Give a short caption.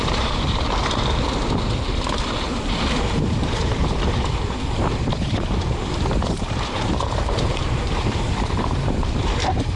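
Wind buffeting the microphone and a mountain bike's tyres rumbling over a dirt trail at speed.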